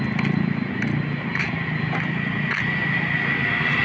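Roadside traffic: a nearby motor vehicle engine running, with a steady high tone and a few light clicks over it, growing slightly louder near the end.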